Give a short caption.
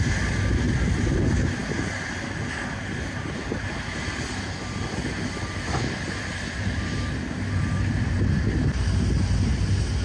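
A vehicle's backup alarm beeps at a steady pace, a thin high tone, over a loud low rumble and wind noise on the microphone.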